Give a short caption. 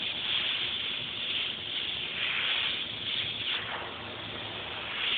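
Airbrush spraying paint: a steady hiss of compressed air through the nozzle, swelling and easing over and over as the trigger is worked in short pinstriping passes.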